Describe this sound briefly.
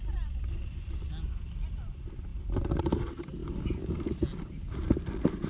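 Street noise.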